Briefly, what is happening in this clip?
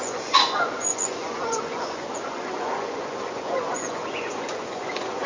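A flock of Canada geese honking.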